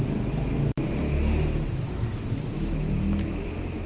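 Low, steady rumbling background noise with no speech, broken by a momentary dropout about a second in.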